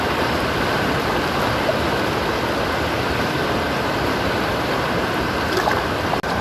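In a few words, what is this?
river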